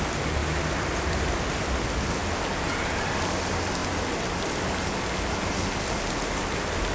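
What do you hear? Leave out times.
Steady rain falling, an even hiss throughout.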